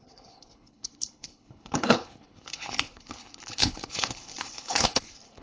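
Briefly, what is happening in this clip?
Hands handling a trading card box and its foil-wrapped packs: irregular crinkling and tearing of wrappers, with rustles and small taps of cardboard.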